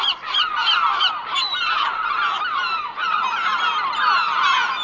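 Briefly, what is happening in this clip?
A flock of gulls calling, many birds at once, their short cries overlapping with no break.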